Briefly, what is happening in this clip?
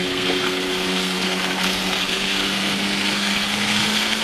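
Chairlift haul rope running over a tower's sheave wheels.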